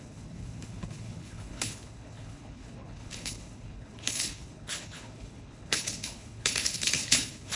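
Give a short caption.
A person drinking water from a plastic bottle close to a lapel microphone.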